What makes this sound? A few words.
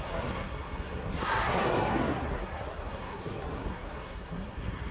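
waves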